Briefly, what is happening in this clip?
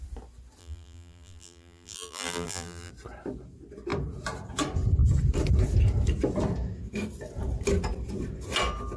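Hands working a furnace draft inducer blower motor into place in its housing: irregular rubbing and scraping with short clicks and knocks of metal and plastic parts.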